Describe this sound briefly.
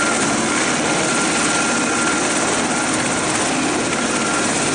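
U.S. Coast Guard MH-60T Jayhawk helicopter running on the ground with its rotors turning: a steady rotor and turbine noise, with a thin high whine that fades in and out.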